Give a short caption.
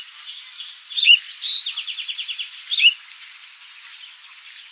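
Songbirds calling.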